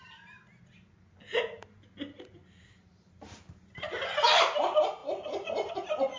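A person laughing hard in quick, repeated bursts, starting about three and a half seconds in and running for about four seconds, falling in pitch as it goes. A couple of short sharp sounds come just before it.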